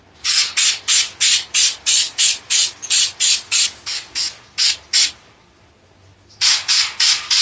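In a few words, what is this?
spray paint can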